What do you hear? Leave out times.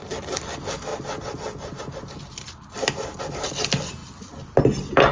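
A chef's knife sawing lengthwise through a spring onion on a wooden chopping board: scratchy, rasping strokes of the blade through the stalk and against the wood.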